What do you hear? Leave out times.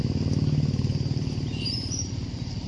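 Roadside outdoor ambience: insects droning steadily at a high pitch.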